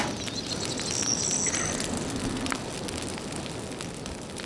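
Crackling and hissing of the wood fire that heats the cattle branding irons, with scattered sharp pops, one louder near the end.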